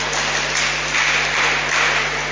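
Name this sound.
applause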